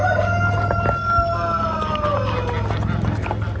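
A rooster crowing once: one long call of more than two seconds that sinks slowly in pitch as it fades.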